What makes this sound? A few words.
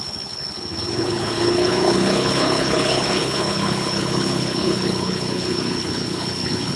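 insect, vehicle engine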